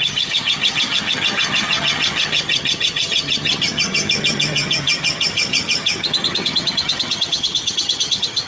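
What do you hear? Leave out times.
Lovebird 'ngekek': a long, fast chattering trill of rapid repeated high notes.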